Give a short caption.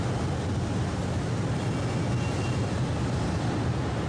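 Manila LRT Line 1 3G light rail train rolling slowly into a station platform: a steady low rumble of wheels and running gear.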